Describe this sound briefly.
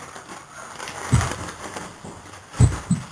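Rustling handling noise from a moving handheld camera.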